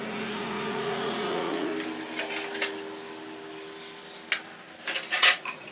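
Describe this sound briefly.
A vehicle engine drones steadily.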